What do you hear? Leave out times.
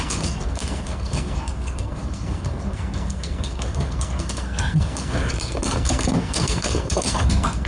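Toy poodles' claws clicking and pattering on a hard floor as they run.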